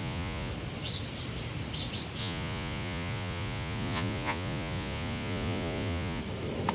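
Powered brushless gimbal motors giving a steady high-pitched whine while the camera is steered by joystick. A few faint chirps come a half to two and a half seconds in, and a few sharp clicks come later.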